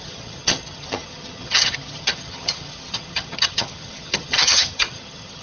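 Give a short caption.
Irregular metallic clicks, clinks and knocks as a steel fuel-tank strap and bracket are fitted against a truck frame and clamped with locking pliers.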